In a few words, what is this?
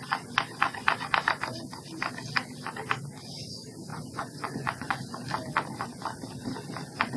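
paint stirring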